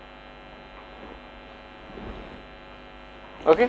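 Steady, low-level electrical mains hum with a buzz of many evenly spaced overtones, running unchanged in the lecture's sound system. A man says one short word near the end.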